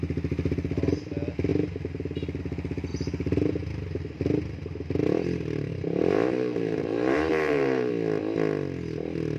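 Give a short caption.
Yamaha R15 single-cylinder four-stroke engine through a stainless full-system racing exhaust, run open without its dB killer insert.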